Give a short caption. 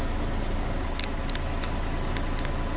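Scania L113CRL bus's rear-mounted diesel engine running steadily, heard from inside the passenger saloon as a constant low drone with a thin steady whine.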